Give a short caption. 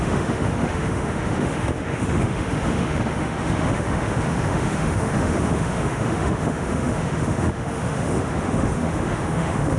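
Steady, loud wind rush buffeting the microphone at motorway speed on a Honda CBR600RR sportbike, with the bike's inline-four engine holding an even note underneath.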